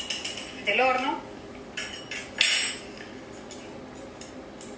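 A short vocal sound about a second in, then a couple of brief clinking clatters between two and three seconds in, over low steady room noise.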